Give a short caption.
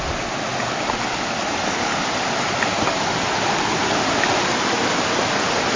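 Steady rush of water from a waterfall and rocky stream.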